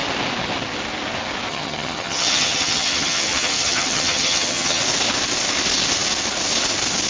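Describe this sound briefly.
Interior running noise of a Sydney R set double-deck electric suburban train in motion: a steady rumble of wheels and running gear.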